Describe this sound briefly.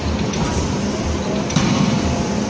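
Anyang C92K 31.5 kJ CNC hydraulic die forging hammer and forge-shop machinery running.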